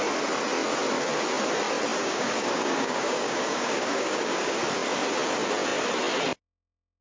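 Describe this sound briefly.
Steady rushing of a muddy river in flash flood.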